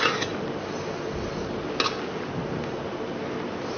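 Spatula folding whipped egg whites into a cheese filling in a stainless steel bowl: soft scraping against the bowl, with a short scrape just after the start and a sharp tick of the spatula on the metal about two seconds in.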